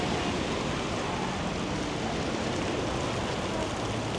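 Steady rushing of falling water from a water park's water features.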